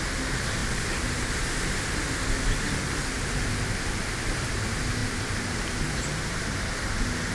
Haki village - (binaural) car radio, grass trimmer and white stork
morning soundscape near a South-Estonian country house (binaural)